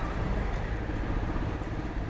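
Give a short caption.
Royal Enfield motorcycle riding along a road, its engine running under a steady rush of wind on the microphone.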